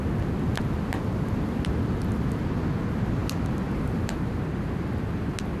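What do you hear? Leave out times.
Wood campfire crackling, with about ten sharp pops scattered at irregular intervals over a steady low rumble.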